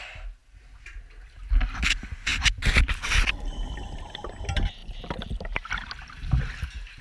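Water splashing and sloshing as a caver wades and swims through deep water in a flooded cave passage, with a cluster of sharp knocks and splashes about one and a half to three and a half seconds in.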